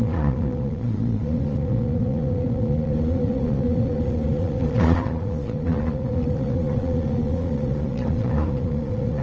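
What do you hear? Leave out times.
Sumitomo SH210 excavator's diesel engine running steadily under load, heard from the operator's cab, with a constant whine over the drone.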